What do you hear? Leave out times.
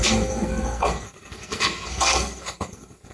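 Scattered scuffs and taps as hands, boots and knee pads shift on concrete pavement, over a faint low rumble.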